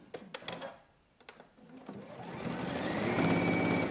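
Juki UX8 computerized sewing machine stitching through a thick stack of about nine layers of cotton fabric. A few light clicks come first. About two seconds in the machine speeds up to full speed and runs fast and steady, with a high whine, then stops suddenly.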